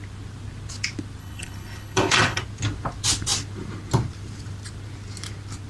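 Tools being handled on a workbench: a few short clicks and light rattles, the loudest about two seconds in, as a reel of solder is picked up.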